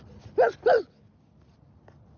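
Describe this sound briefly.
A dog barking in quick pairs of short, loud barks.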